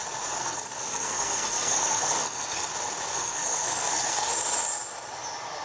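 Shinkansen high-speed train passing on the elevated line: a steady rushing noise with a high-pitched whine over it, easing off about four and a half seconds in as the last car goes by.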